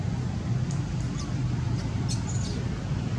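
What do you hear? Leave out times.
Steady low rumble of distant road traffic.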